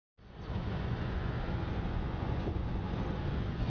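Steady road noise inside a car's cabin at highway speed, mostly a low rumble, coming in about half a second in.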